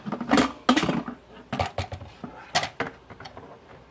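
Instant Pot lid being twisted open and lifted off the stainless steel inner pot, now that the pressure is fully released: a handful of sharp clicks and clanks over the first three seconds, with no hiss of steam.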